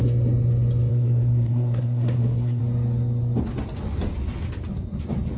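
JR Kyushu 787 series electric train running, heard from inside the cabin: a loud, steady low electrical hum that cuts off suddenly a little over halfway through, over the constant rumble of the wheels on the track, which carries on alone afterwards.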